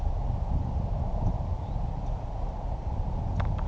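Wind rumbling on the microphone, with a couple of faint clicks near the end.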